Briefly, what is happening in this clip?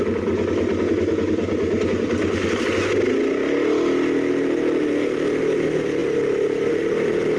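Dirt-bike engine running steadily as the motorcycle rides along a rough dirt track, heard from on the bike itself.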